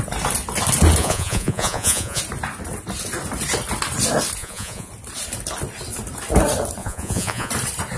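Six-week-old Rottweiler puppies scrambling across a hard tile floor, many small claw clicks and paw taps, with a faint whimper now and then.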